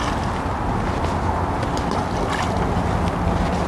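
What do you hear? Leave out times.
Steady wind noise over choppy lake water.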